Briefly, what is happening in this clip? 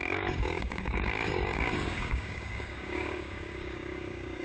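Honda ATC 350X three-wheeler's single-cylinder four-stroke engine running under the rider, with three spells of hard revving between stretches of steadier running.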